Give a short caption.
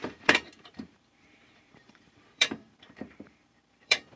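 Enamelware whistling tea kettle being handled: a series of sharp clicks and knocks from its hinged spout whistle cap and handle, with short scraping and rustling noises between them.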